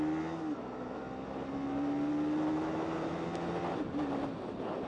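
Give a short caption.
Bajaj Pulsar NS200 single-cylinder engine accelerating hard with wind rush growing.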